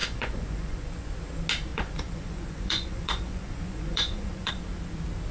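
Small push buttons on a home theater amplifier's front panel clicking under a finger, about nine sharp clicks over five seconds, several in close pairs, over a steady low hum.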